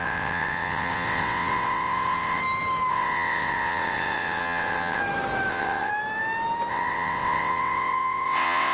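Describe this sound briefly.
Fire engine siren sounding a slow wail.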